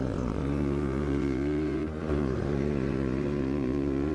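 Honda CG 160 single-cylinder motorcycle engine accelerating hard, its pitch climbing. About two seconds in it drops briefly for an upshift, then climbs again in the next gear.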